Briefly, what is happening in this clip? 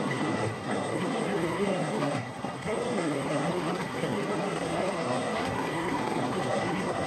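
Rail-mounted golf cart running along the railway track.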